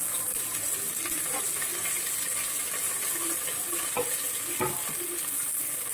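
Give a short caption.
Sliced onions with mint and coriander leaves sizzling in oil in a metal pot, with scattered light crackles.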